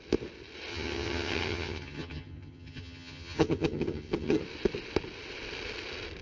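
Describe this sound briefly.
Fireworks display: clusters of sharp bangs from bursting shells, several times, with stretches of crackling from glittering star effects between them.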